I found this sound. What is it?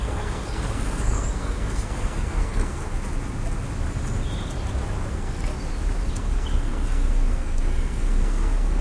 Garden Bees
Ambisonic recording done with a Soundfield SPS200 microphone and Nagra VI recorder, converted to binaural by Harpex (KU100 HRTF).
Bees in a residential garden
birds, ambisonic, bees, ambience, nature, Ambiance, field-recording, SPS200, Soundfield, garden, Binaural, KU100, Nature-sounds